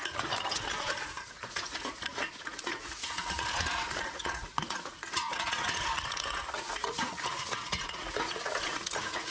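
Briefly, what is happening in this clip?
Thin plastic bag crinkling while empty aluminium drink cans clink and rattle against each other as gloved hands rummage through a heap of cans and bottles.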